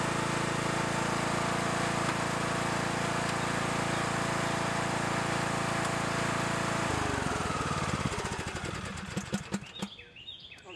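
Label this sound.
lawn tractor engine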